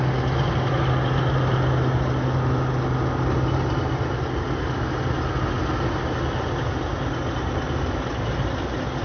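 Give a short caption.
Diesel locomotive hauling a passenger coach pulls away from a station.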